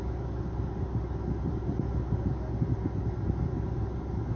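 Low, steady rumble inside a car's cabin while it waits at idle, with faint irregular low knocks scattered through it.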